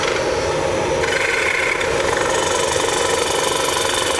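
Wood lathe running while a carbide-tipped Easy Finisher cuts the inside of a spinning bowl: a steady hum and whirr with the scraping hiss of the cut. About a second in, a brighter scraping note comes in for under a second.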